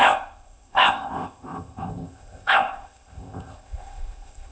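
Newfoundland dogs, mother and puppy, barking as they play: three louder barks in the first three seconds with softer ones between.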